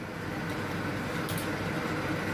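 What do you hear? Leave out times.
Steady whir of a kitchen appliance fan.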